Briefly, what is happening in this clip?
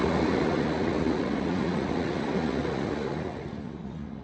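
Electric rack-railway train of the Gornergrat Railway running, heard from inside the carriage: a steady hum of motors and wheels with a few low tones.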